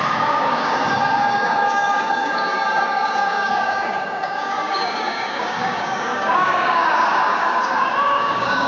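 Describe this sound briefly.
Basketball game in an echoing sports hall: a ball bouncing on the wooden court amid players' calls and voices.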